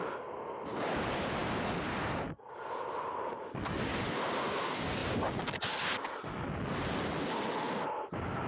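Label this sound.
distorted noise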